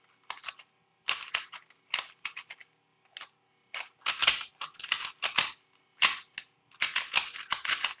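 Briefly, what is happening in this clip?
Plastic V-Cube 2 2x2x2 puzzle cube being turned fast in a speed solve: bursts of rapid clicking and clacking.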